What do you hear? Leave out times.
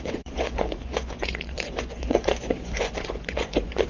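Close-miked chewing of a breaded mozzarella corn dog, the crumb coating crunching in the mouth.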